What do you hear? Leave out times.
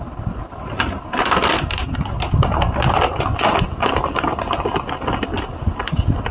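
Scouring powder shaken from a plastic shaker bottle over wet, foamy sponges.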